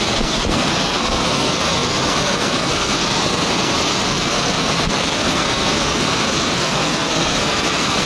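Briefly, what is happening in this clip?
Rushing water of a small stream cascading over rocks, a steady loud rush.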